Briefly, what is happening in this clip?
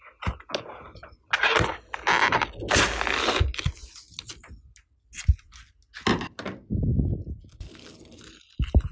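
Latex modelling balloons being rubbed, scraped and cut with scissors.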